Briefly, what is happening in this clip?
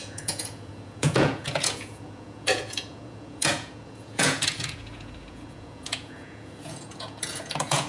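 Pliers and small metal hand tools clicking, snapping and clattering against the microwave's wiring and chassis as the high-voltage diode is unhooked and removed, in irregular clicks with a few louder knocks.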